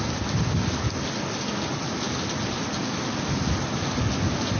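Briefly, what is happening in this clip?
Heavy downpour of rain falling on pavement, a steady rush of rain noise.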